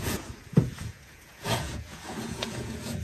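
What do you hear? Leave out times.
A square scouring sponge scrubbing the inside wall of an oven to lift baked-on grease.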